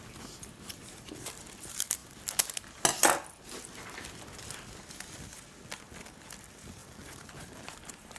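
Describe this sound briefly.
Hands working a flower arrangement: rustling and crinkling of a woven straw band and greenery.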